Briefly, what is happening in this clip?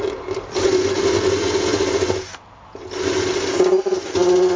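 Cordless drill spinning a wire-wheel brush against a steel motorcycle gas tank, scrubbing off paint and grime around a leaking crack to bare metal for soldering.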